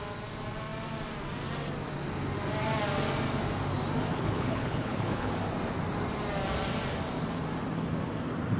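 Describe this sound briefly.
Small quadcopter drone's motors and propellers spinning up and running while it sits on the ground: a buzzing whine made of several pitches that waver up and down as the throttle changes.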